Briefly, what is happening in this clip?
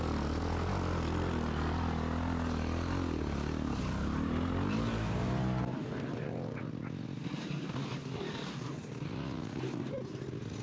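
Off-road vehicle engine running loud and steady, its pitch swinging up and down with the throttle.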